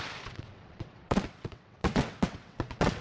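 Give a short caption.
Aerial firework shells bursting in quick, irregular succession, with sharp bangs following one another closely.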